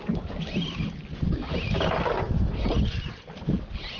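Wind buffeting the microphone and water sloshing against a small boat's hull, with a faint high sound repeating about once a second.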